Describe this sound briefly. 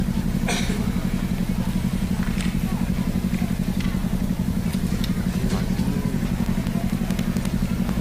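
A faint, steady low hum with a slight rapid pulse, dotted with a few faint ticks.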